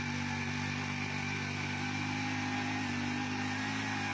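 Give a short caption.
The 63 cc four-stroke air-cooled petrol engine of a mini power tiller running steadily under load as its tines churn the soil around a tree base.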